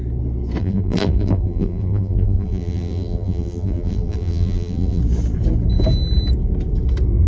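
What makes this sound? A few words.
car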